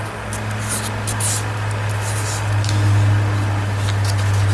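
Fingertips rubbing a tea bag pressed onto a gel printing plate: a handful of brief, soft rubbing strokes over a steady low hum.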